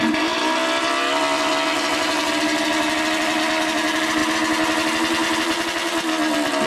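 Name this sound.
dirt bike engine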